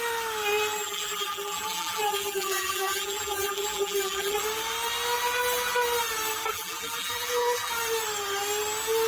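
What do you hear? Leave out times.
Small high-speed rotary tool running with a steady whine whose pitch wavers and dips as the bit bears into the work, over the scratchy grinding of the bit against the material.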